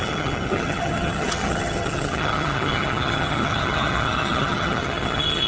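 City bus engine running with a steady low rumble, heard from right beside the bus. A thin high-pitched tone comes in near the end.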